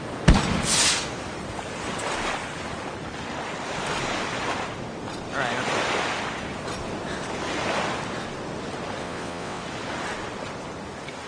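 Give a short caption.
Stormy sea: waves and wind blowing steadily.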